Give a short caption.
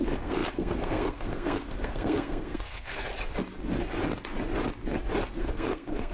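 Shaved ice being chewed close to the microphone: a dense, continuous crunching crackle, with brief lulls between mouthfuls.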